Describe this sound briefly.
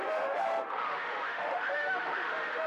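CB radio receiver on channel 28 full of skip: several distant stations talking over one another, garbled and unintelligible, under constant static with steady heterodyne whistles that come and go.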